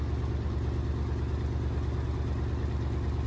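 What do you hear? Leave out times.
1962 Dodge D500 truck engine running steadily at idle while its hydraulic knuckle boom is worked.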